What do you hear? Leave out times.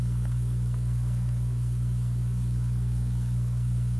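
A steady low hum with a faint hiss over it, unchanging throughout, broken by a few faint ticks.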